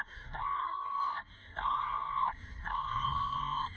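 A rider on a reverse-bungee slingshot ride screaming in fright: long, high, held screams, three in a row after the tail of one at the start, with short breaks for breath between.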